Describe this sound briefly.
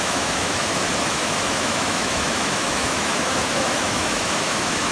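Small waterfall pouring over rocks: a steady, unbroken rush of water.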